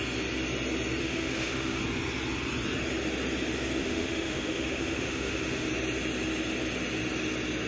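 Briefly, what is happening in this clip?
Glassblowing bench torch burning with a steady roar and hiss, with a low hum underneath.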